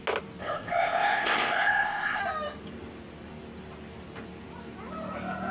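Rooster crowing once, a single long call of about two seconds. A sharp click comes just before it, and a fainter call is heard near the end.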